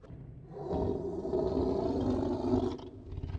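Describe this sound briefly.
Tiger roaring and growling in rough, rumbling calls.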